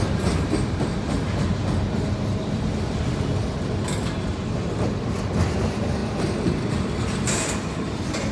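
CSX autorack freight train's cars rolling past, a steady rumble of steel wheels on the rails with occasional sharp clacks, the clearest about halfway through and again near the end.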